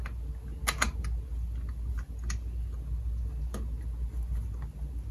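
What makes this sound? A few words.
hand tools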